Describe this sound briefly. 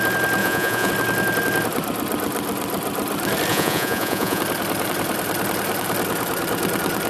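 Bernina sewing machine stitching through a layered quilt: a rapid, even needle clatter over a steady motor whine.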